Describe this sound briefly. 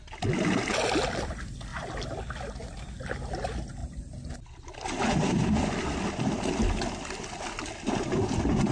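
Irregular water splashes and knocks from a small fishing boat, over a steady low rumble.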